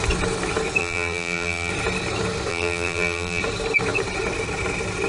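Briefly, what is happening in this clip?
Steady whine of a small LEGO XL electric motor and its gears driving the crane's winch as it pays out line.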